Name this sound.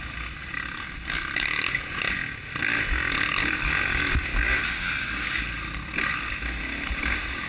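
dirt bike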